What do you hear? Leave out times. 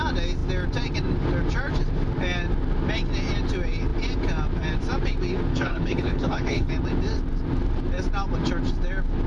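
A man's voice talking over the steady low drone of a moving car, heard from inside the cabin.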